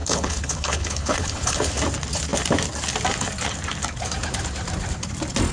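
Domestic pigeons cooing, with scattered short clicks.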